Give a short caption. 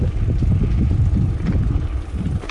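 A mountain bike rolling over a bumpy dirt singletrack: the tyres and frame rattle and knock over rough ground under heavy wind rumble on the microphone.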